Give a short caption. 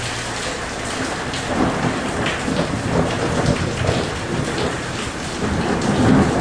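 Rain falling steadily.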